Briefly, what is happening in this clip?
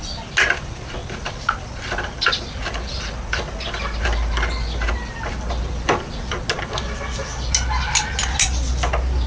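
Socket wrench and extension bar clicking and clinking against the rear shock's lower mounting bolt as it is fitted and tightened, in irregular sharp metallic knocks.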